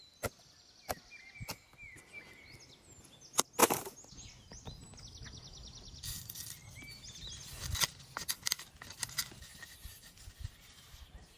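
A few sharp wooden knocks and snaps, the loudest about three and a half seconds in. Then, from about halfway, a small wood fire crackles with scattered pops.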